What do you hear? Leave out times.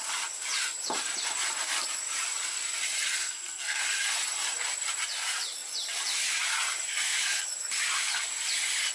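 Gravelly concrete mix being scraped and spread over the ground by hand, in repeated scraping strokes.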